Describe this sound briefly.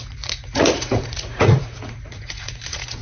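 Plastic crinkling and rustling as diamond-painting materials are handled: several short crinkles.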